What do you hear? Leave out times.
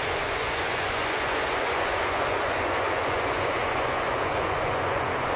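Airbus A380 four-engine jetliner: loud, steady jet noise with a falling whine as the plane passes close.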